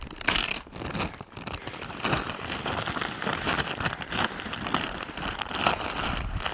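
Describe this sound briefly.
A paper feed bag crinkling as it is opened and handled.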